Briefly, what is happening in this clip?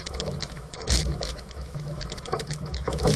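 Outrigger canoe being paddled hard through choppy water: irregular splashes of paddle blades and water slapping the hull, over a steady low rumble of wind on the camera microphone.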